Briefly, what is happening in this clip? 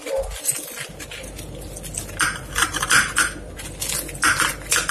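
Knife and fork cutting an air-fried breaded chicken breast cutlet on a plate: a string of short crunching cuts through the crisp crust, with the metal clinking and scraping on the plate.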